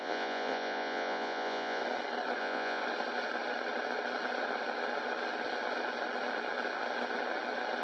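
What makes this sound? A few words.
static noise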